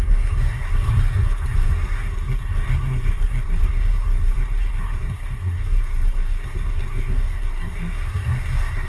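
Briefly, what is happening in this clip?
Low, steady rumble of wind and road noise on a camera mounted outside the front of a moving city bus, with surrounding traffic.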